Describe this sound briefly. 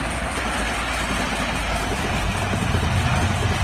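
Live steam model locomotive running, a steady hiss of steam and exhaust with a low rumble underneath.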